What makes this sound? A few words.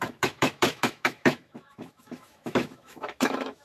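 hammer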